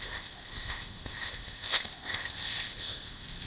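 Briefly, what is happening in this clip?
Dogs playing on grass.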